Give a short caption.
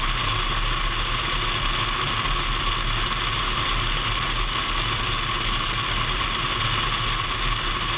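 Piper PA-28 Warrior in flight: its four-cylinder piston engine and propeller drone steadily, mixed with heavy airflow rushing over the microphone mounted under the tail. The sound holds even and unchanging throughout.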